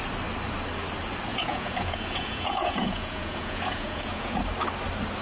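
Scattered light knocks, clicks and scrapes of a plastic fuel pump module being worked up out of the fuel tank through its access opening, over a low steady hum.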